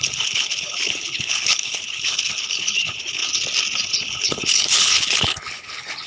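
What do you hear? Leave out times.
Outdoor ambience while walking on asphalt: a steady high hiss with faint footsteps.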